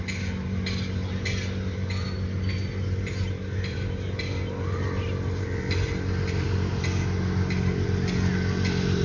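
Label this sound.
engine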